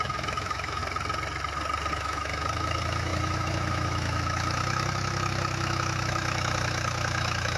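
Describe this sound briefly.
Diesel engine of a Fiat 480 tractor running steadily under load as it pulls a tine cultivator through the soil.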